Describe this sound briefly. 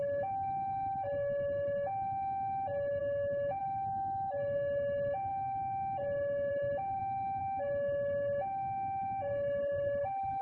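Railway level-crossing warning alarm sounding its loud two-tone high-low signal.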